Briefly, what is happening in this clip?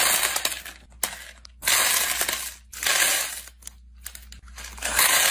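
Small craft beads being poured into a clear acrylic tray, a rattling rush of beads repeated in about five separate pours with short pauses between.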